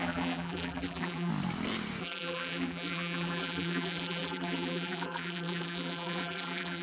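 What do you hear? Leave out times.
Dirt bike engines revving up and down again and again as riders work their bikes over a tyre obstacle, with spectators' voices mixed in.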